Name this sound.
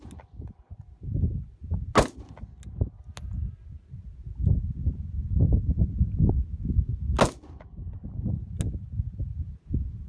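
pistol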